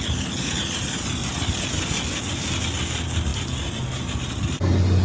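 Water spraying hard from a pressure washer wand onto an engine bay, rinsing off degreaser foam: a steady hiss that stops abruptly near the end, leaving a low steady hum.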